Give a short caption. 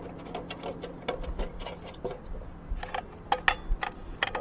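Hand-washing a metal camp pot: water splashing and dripping, with the pot clanking and being scrubbed.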